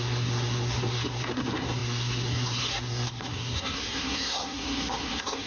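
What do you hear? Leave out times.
A metal ladle stirring and scraping a crumbled tofu-and-egg mixture in a wok, with a light sizzle of frying.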